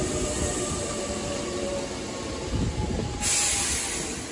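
Hankyu 8200 series electric commuter train running past at close range: a heavy rumble of wheels on rail, with faint tones from its Toshiba GTO VVVF inverter drive. A short hiss of air comes about three and a half seconds in.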